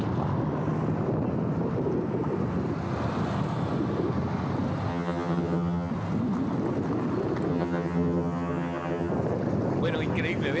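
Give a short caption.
Steady road traffic noise: cars, motorcycles and a light truck passing close by, with wind rumbling on the microphone.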